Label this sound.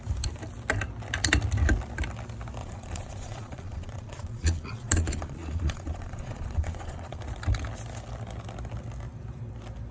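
wrench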